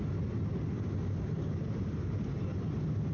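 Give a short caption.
Cabin noise of an Embraer 190 at takeoff thrust: a steady, loud low rumble from its GE CF34 turbofans and the takeoff roll as the airliner rotates and lifts off.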